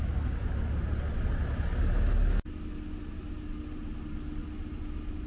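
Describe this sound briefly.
Road traffic noise with a steady low rumble.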